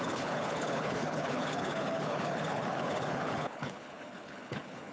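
Pierce fire engine running steadily close by with a low hum. About three and a half seconds in the sound drops suddenly to a quieter background with a few sharp clicks.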